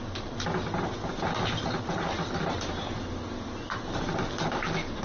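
White-eyed conure bathing, flapping its wet wings in a shallow dish of water: two spells of quick, irregular splashing and patter, with a sharp tap about three and a half seconds in.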